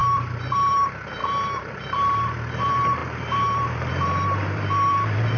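Sand-laden dump truck reversing: its reversing alarm sounds a steady series of short high beeps, about three every two seconds, over the low running of its engine.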